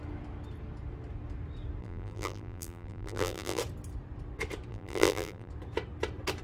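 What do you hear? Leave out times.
Metal kitchen tongs clicking and scraping against squid, aluminium foil and the cooker pot as the squid are turned and rearranged.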